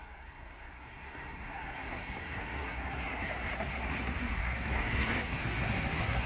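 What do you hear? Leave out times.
ICF Medha EMU electric local train approaching and passing close by.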